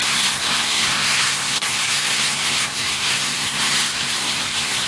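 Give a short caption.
Chow mein noodles sizzling in a non-stick wok over a gas flame while the wok is tossed, the sizzle fading slowly.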